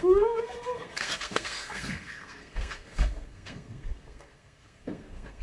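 Sheets of paper being handled and shuffled, with scattered rustles and light knocks against the cardboard box. Just after the start, a brief rising hum from a person's voice.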